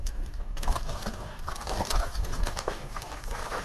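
Water sloshing and lapping against a kayak hull, with irregular small splashes and slaps, over a steady low rumble of wind on the microphone.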